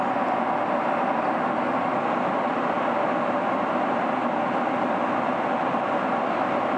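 Steady cabin noise of a Boeing 767-300ER in flight, heard inside the cabin: an even roar of the engines and the air rushing past the fuselage, with a faint steady hum.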